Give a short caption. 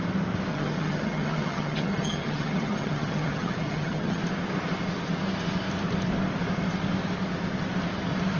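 Steady diesel engine drone from a Dewulf RA3060 potato harvester, with its 310 hp Deutz six-cylinder, and the tractors beside it, running while the harvester's raised bunker empties potatoes into a trailer.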